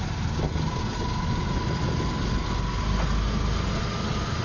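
Motorcycle engine of a motorized tricycle running under way, heard from inside the sidecar as a steady low rumble.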